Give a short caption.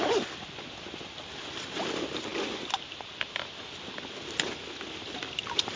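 A wet carp weigh sling rustling and water sloshing and dripping as a carp is lowered back into the lake margin.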